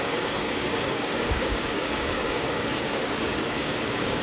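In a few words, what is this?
hair dryer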